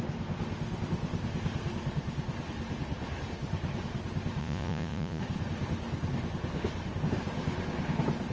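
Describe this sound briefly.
Passenger express train running at speed.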